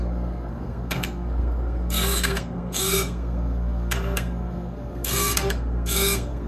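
Hobby servos and a stepper motor of a 3D-printed Rubik's cube solving robot making short motor moves, about eight quick whirring bursts well under a second each, irregularly spaced, over a low steady hum.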